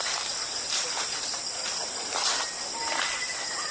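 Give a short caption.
Tropical forest ambience: a steady high-pitched insect drone.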